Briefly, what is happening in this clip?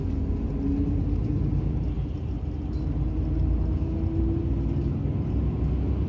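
Heard from inside a city bus: the engine and drivetrain rumble steadily, with a whine that rises in pitch as the bus speeds up, several times over.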